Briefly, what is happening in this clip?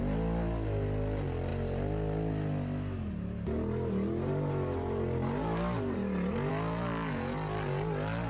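Off-road side-by-side and rock buggy engines revving up and down over and over under load as they climb rocky ledges and dirt trails, in several short clips cut together.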